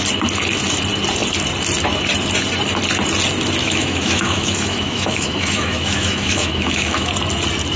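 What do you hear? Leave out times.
A spoon stirring thick, wet curd rice in a steel pan.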